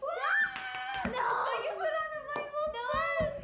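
Young girls squealing and shrieking with excitement in high, sliding voices, with a few sharp hand claps or slaps.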